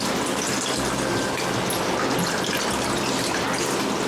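Tamarind water poured in a thin steady stream into a steel pot of okra tamarind curry (vendakkai puli kuzhambu) that is bubbling on the stove.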